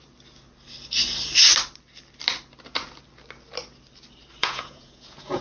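Screw cap twisted off a plastic bottle of Coca-Cola: a fizzing hiss of escaping gas that builds for about a second to a sharp peak, followed by a few light clicks and taps as the bottle and cap are handled.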